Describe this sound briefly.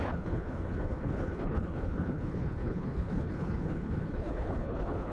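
Small single-cylinder sport motorcycles held near top speed in sixth gear, about 145 km/h, the engine note mixed with wind rush. First a Yamaha R15 V3.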